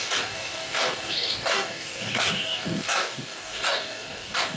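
A hand tool striking in a steady rhythm, a sharp hit about every two-thirds of a second, five or six in all.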